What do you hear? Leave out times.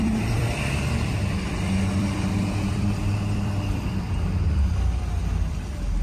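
2016 Ford F-550's 6.7-litre Power Stroke V8 turbo-diesel heard from inside the cab on a drive, with road noise underneath.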